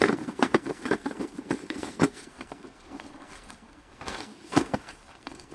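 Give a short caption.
Plastic bag and tent fabric rustling and crinkling, with sharp clicks and knocks as the plastic parts of a folding portable camping toilet are handled and snapped together.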